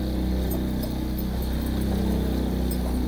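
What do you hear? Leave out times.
A boat engine running steadily at trolling speed, a low even hum with wind and water noise over it.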